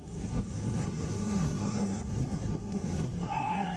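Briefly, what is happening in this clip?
Tow boat's engine droning steadily at speed while pulling a water skier, with the rush of water and wind past the boat.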